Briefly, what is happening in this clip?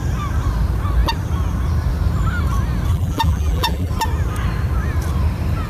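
Common moorhen giving short, sharp calls, about eight in all, the first three and the last three in quick runs. A steady low rumble runs underneath, with faint small chirps between the calls.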